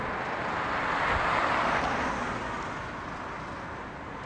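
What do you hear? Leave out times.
Road traffic passing on a viaduct.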